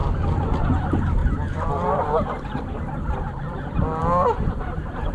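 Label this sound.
goose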